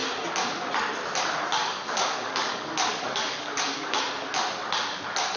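Table tennis ball clicking off the bats and table in a steady, fast rally, about two to three sharp hits a second.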